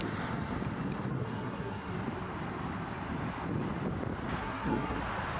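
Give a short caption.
Container freight trains running past on electrified track: the wagons roll by with steady wheel-and-rail noise and a high wheel squeal.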